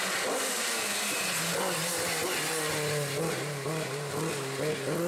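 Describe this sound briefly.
Ford Escort Mk2 rally car's engine revving hard, its pitch climbing through each gear and dropping sharply on the shifts and lifts, with quick rises and falls for the corners.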